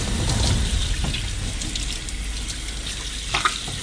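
Water from a sink tap running over a large sturgeon head, rinsing it clean. A brief sharp knock sounds about three and a half seconds in.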